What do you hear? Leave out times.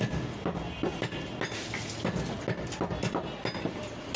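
Butcher's cleaver chopping mutton leg on a wooden log chopping block.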